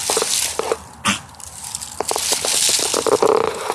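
Dry leaf litter crackling and rustling in scattered short clicks, with a louder rustle near the end.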